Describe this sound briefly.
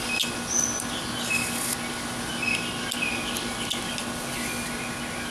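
Carving knife whittling a small wooden figure by hand, with a few sharp clicks as the blade snaps through the wood.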